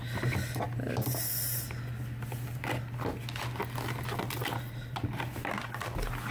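Cardboard product box being handled and its insert slid out: light taps, knocks and rustles, with a brief sliding scrape about one and a half seconds in.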